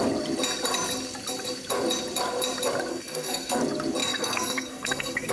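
Water rushing and splashing, swelling and easing about once a second, with steady ringing tones and scattered clinks running under it.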